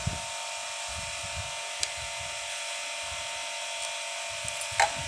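A screwdriver working small screws out of a Cornelius soda valve's plastic body by hand, with scraping and handling sounds and a few sharp clicks near the end. A steady hiss and hum lies underneath.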